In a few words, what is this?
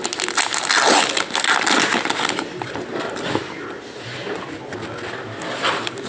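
foil wrapper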